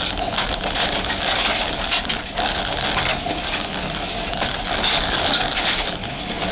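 Jeep Grand Cherokee rally 4x4 heard from inside the cabin, its engine running hard over a rough dirt track, with frequent knocks and rattles throughout.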